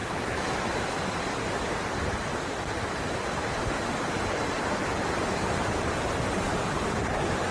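Steady, even rush of falling water: the waterfall in heavy flow after the rain and heavy rain falling on the forest blend into one unbroken noise.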